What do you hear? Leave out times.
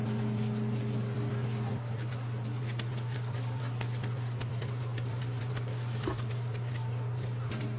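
Steady low machine hum, as of an electric motor running, with light clicks and taps scattered over it.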